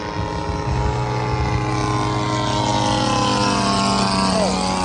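Small turbine engine of a radio-controlled model jet running after touchdown: a steady whine made of several tones, with a few short falling tones near the end.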